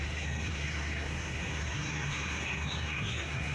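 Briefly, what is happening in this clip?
Small birds chirping and twittering in two spells of quick, high calls, over a steady low background hum.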